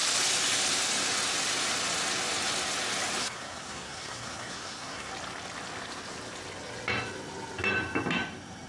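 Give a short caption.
Chicken thighs, potatoes and carrots sizzling in tomato sauce in a hot frying pan, with tongs moving the food.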